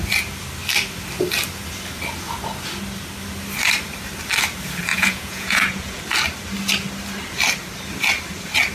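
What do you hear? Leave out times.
A comb dragged through thick, coily natural hair, each stroke a short scratchy rasp.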